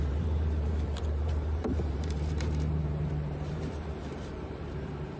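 A single sharp knock of wooden hive equipment about two seconds in, as the hive is put back together. It comes over a low steady hum that fades after about four seconds.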